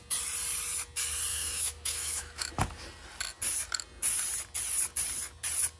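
Aerosol spray can of palomino interior dye spraying in a quick string of short hissing bursts, about two a second, with brief gaps between them. A single knock about three seconds in.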